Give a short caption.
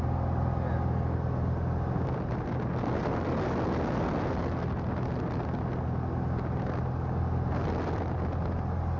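Light single-engine airplane's piston engine and propeller droning steadily in cruise flight, heard from inside the cockpit along with airflow noise.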